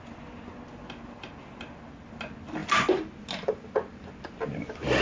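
Light clicks and taps as the NCC Sweety sewing machine's bobbin and bobbin winder are set up by hand, with one sharper click about three seconds in. Near the end the machine's motor starts up and runs steadily, driving the bobbin winder.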